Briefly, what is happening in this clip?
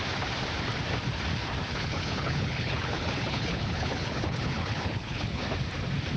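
Diesel-hauled passenger train running, heard from an open coach window.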